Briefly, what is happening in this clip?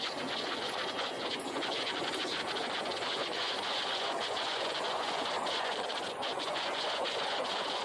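Steady rushing wind on the microphone and road noise from a motorbike riding along a paved road, with no clear engine note standing out.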